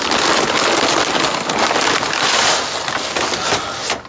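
Brown kraft paper wrapping crinkling and rustling as it is pulled open by hand. The crackling is dense and loud, then dies away about four seconds in.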